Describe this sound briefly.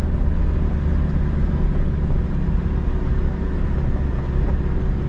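Toyota Hilux driving: a steady engine running with a low rumble and no change in pace.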